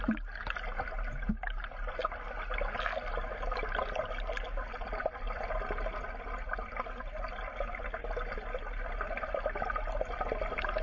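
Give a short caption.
Muffled underwater churning and bubbling of pool water stirred by a swimmer's strokes and kicks, heard through a submerged camera, with a steady low hum beneath.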